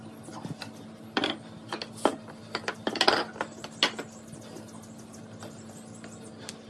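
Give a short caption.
Wooden strips knocking and clattering against each other and a wooden workbench as they are lifted out and set down, in scattered light knocks with a faint steady hum underneath.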